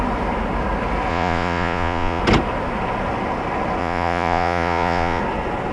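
Steady car and street traffic hum heard from inside a car behind the windshield, with one sharp click about two seconds in.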